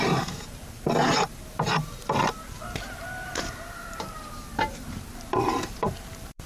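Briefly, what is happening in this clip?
Knife chopping vegetables on a wooden board.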